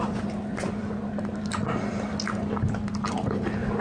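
A person chewing a macaron close to the microphone: faint soft crunches and wet mouth clicks scattered irregularly, over a low steady hum.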